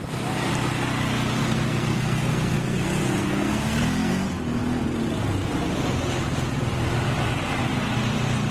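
Several ATV engines running as a line of four-wheelers drives past one after another. About halfway through, one engine note falls in pitch as it goes by.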